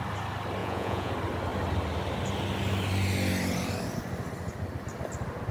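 A vehicle on the move: a steady low engine hum with tyre and road noise. About three seconds in, a passing vehicle briefly swells and fades.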